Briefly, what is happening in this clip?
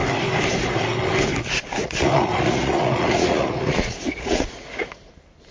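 Hand-cranked ice auger boring through soft, loose ice.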